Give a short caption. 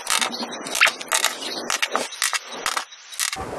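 A pen knocking and clattering against fingers and a hard surface while being practised in spinning.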